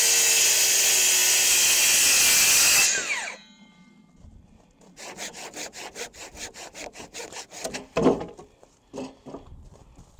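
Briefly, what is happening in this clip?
DeWalt cordless circular saw spinning up and crosscutting a wooden timber beam.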